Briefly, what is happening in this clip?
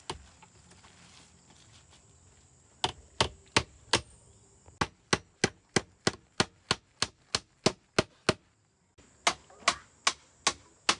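Chopping on wood.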